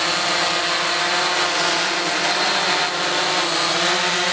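Multirotor camera drone hovering, its motors and propellers giving a steady buzzing hum at a constant pitch.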